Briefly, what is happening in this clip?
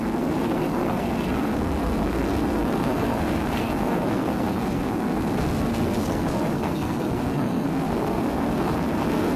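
Loaded freight cars of a Union Pacific manifest train rolling past close by, a steady loud rumble of steel wheels on rail.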